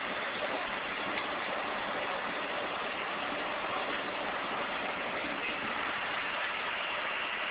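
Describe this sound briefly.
Steady, unbroken drone of an idling vehicle engine with a hiss over it, level throughout.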